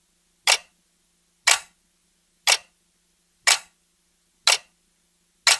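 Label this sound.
clock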